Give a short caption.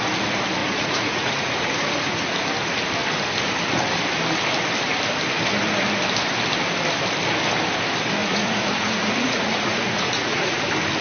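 Steady rain falling, an even hiss with scattered drop ticks.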